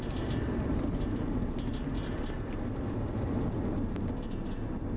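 Steady engine and road rumble inside a moving car, with scattered raindrops ticking on the windshield.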